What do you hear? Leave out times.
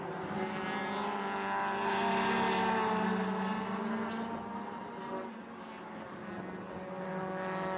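Race car engines running hard on a short oval track.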